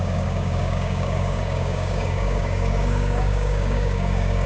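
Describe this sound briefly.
Heavy diesel engine of earthmoving machinery running steadily with a low, even note.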